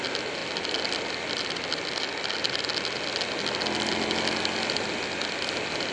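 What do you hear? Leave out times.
Buell 1125R's V-twin engine running under way with wind rushing over the microphone.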